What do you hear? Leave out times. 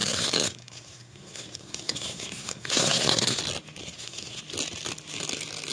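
Subway sandwich wrapping paper being torn and crinkled by hand, in repeated irregular bursts of ripping and crumpling with short pauses between.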